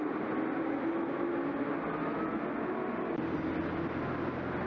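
Racing kart engines running together, a steady mix of small engines whose pitch wavers up and down. A lower steady hum joins about three and a half seconds in.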